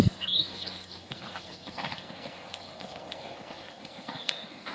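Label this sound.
horse hooves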